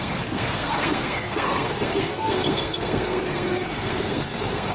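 Insect chirping, a high pulsing call repeating about twice a second at a steady rate, over faint forest ambience.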